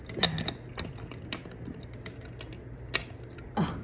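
Irregular light metallic clicks and taps as a bolt is worked by hand into the threaded hole of a chrome foot-rest bracket, the sharpest click about three seconds in.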